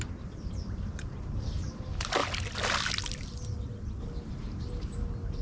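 Water sloshing and lapping against a boat hull, with one short splash about two seconds in. A faint steady hum follows the splash.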